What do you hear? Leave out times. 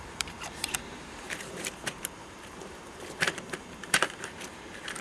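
Irregular metallic clicks and clinks as .357 Magnum cartridges are taken from a plastic ammo tray and slid one by one into the chambers of a stainless Smith & Wesson 686 revolver's cylinder.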